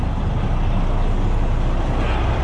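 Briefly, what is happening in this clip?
Heavy diesel tow truck engine running with road noise, heard from inside the cab as the truck drives.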